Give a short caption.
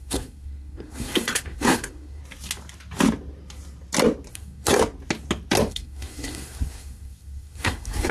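Hands stretching, folding and squeezing a grainy fake-snow slime.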